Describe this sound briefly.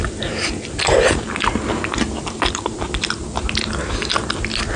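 A person eating: repeated chewing and mouth sounds from a meal of rice and curry.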